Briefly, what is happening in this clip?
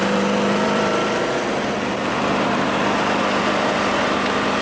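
1969 Chevrolet Corvette's V8 running steadily while the car is driven, heard from inside the car with road and wind noise.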